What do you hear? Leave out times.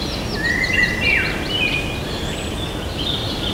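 Several different wild birds singing at once.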